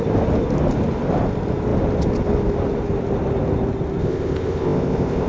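Huck Stinger 3000 electric motorbike being ridden: the motor's steady whine sags slowly in pitch and climbs again near the end as the throttle is worked. Heavy wind rumble on the microphone runs under it.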